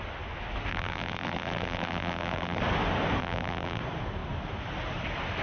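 Sea waves washing and breaking, with wind. The surge swells about a second in and slowly eases off.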